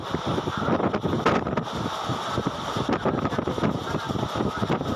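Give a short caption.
Express passenger train running at high speed, heard from an open coach doorway: a steady rumble with irregular clatter of wheels on rails, and wind buffeting the microphone.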